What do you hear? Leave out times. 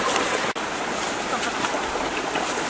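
Steady rush of flowing water.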